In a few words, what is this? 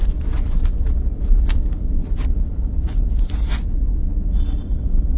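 footsteps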